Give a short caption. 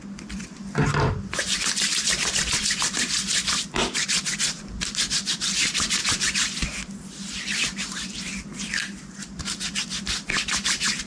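Slime being squished, pressed and stretched by hand.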